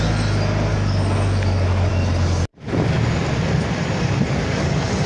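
Vehicle engine running with road noise, heard from aboard the moving vehicle: a steady low hum that breaks off abruptly a little under three seconds in at an edit cut, then picks up again as a rougher, noisier drone.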